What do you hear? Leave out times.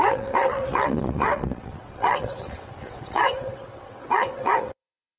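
Labrador retriever barking repeatedly, about a dozen barks, singly and in quick runs of two or three, over a low steady background hum.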